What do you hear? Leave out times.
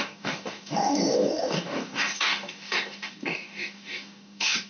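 Dog barking at balloons in short separate bursts.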